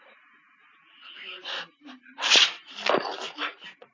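A dog making several short vocal sounds in play, the loudest about halfway through.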